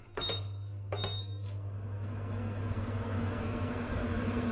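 Black glass-top electric cooktop being switched on: two short high beeps from its controls about a second apart, then a steady low electrical hum as it heats at low power.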